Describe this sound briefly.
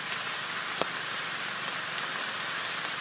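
Steady rain falling, an even hiss with frequent separate drops ticking sharply against nearby surfaces.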